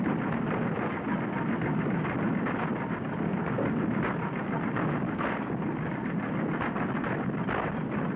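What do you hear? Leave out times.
Pulp mill machinery handling pulpwood: logs tumbling and knocking together in a rotating drum barker and on the conveyors, a steady rumble with many short wooden knocks.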